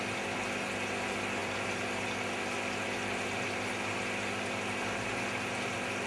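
Steady hum and hiss of aquarium equipment, an air pump running the sponge filters, with an even low hum under a constant hiss.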